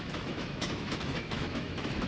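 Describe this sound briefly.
Y-class diesel locomotive running under power.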